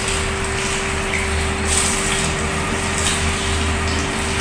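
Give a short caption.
Water spraying from a handheld shower head onto hair and splashing into a salon shampoo basin, with frequent small splashes.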